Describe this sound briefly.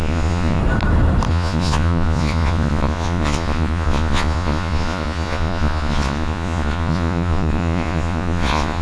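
Steady low rumble of engine and road noise inside a vehicle's cab while cruising on a motorway.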